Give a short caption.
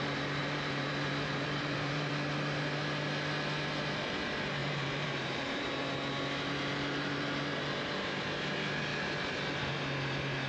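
Triumph Tiger Sport 660's inline three-cylinder engine accelerating through the gears.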